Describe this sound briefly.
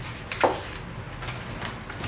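Cardboard snack box and its contents being handled and rummaged through: scattered rustles and light knocks.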